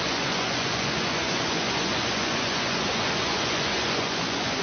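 Water from a burst water main pouring in sheets down the subway track walls and onto the tracks: a steady rushing hiss, its tone shifting slightly about four seconds in.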